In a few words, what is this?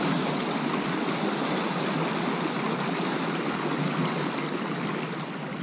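stream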